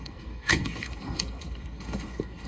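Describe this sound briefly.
Hands working at the engine's ignition wiring, tugging at a stiff coil wire on the distributor: scattered small clicks and knocks.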